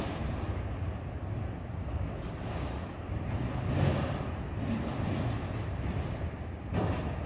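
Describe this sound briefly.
Freight train of autorack cars rolling past close by: a steady rumble and clatter of steel wheels on the rails, with a few faint, brief high squeals.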